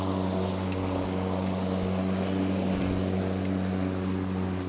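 Ego 56V battery-powered self-propelled lawnmower running while cutting through tall, wet grass: a steady electric motor and blade hum that holds its pitch without bogging down under the load.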